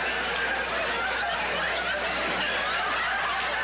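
Studio audience laughing steadily, with the cast laughing along on stage.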